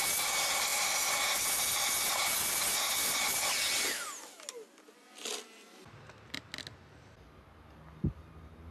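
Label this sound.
vacuum cleaner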